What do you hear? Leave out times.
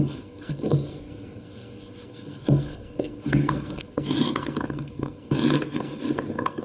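Chef's knife chopping a dark chocolate bar on a wooden cutting board: scattered cracks and knocks as the blade breaks through the chocolate onto the wood.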